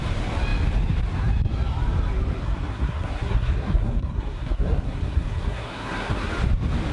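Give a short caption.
Wind buffeting the microphone, a steady low rumble, with faint voices in the background.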